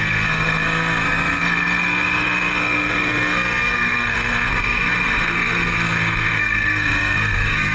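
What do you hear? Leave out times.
Kawasaki Ninja 650R's parallel-twin engine heard from a GoPro mounted on the bike at racing speed, its pitch climbing under acceleration and dropping several times as the rider brakes and shifts for corners. A steady rush of wind runs over the microphone underneath.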